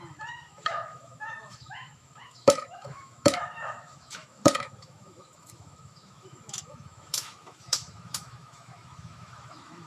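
Sharp wooden knocks of bamboo pieces and tools on a wooden stool top. Three loud knocks come about a second apart, followed by several fainter clicks. A dog yips a few times at the start.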